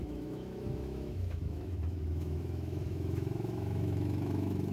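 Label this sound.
vehicle engine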